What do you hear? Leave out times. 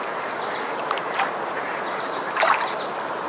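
Waves washing over a pebble shore in a steady hiss, with seabirds calling over it.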